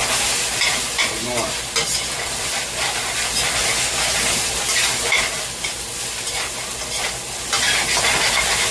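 Rice sizzling as it fries in hot oil with soy sauce, stirred in the pan. A utensil scrapes and clacks against the pan with a scattering of sharp knocks, the strongest about half a second in and about five seconds in.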